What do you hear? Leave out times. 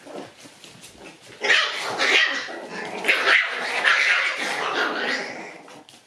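Shiba Inu puppies, one to two months old, growling and yapping as they wrestle and tug on a rope.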